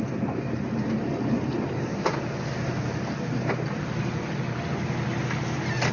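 Boat engine running steadily under way, with a few light sharp clicks a couple of seconds apart.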